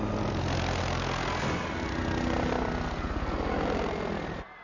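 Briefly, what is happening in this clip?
Helicopter rotor chopping and engine running loud and close during a struggle in its cabin.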